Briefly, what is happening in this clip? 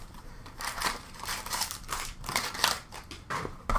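Plastic wrapping crinkling and tearing in irregular crackles as a trading-card box and its plastic-wrapped packs are unpacked by hand.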